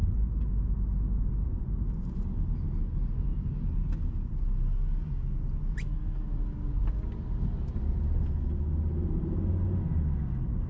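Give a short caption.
Volvo S60 driving, heard from inside the cabin: a steady low rumble of engine and tyre noise on the road.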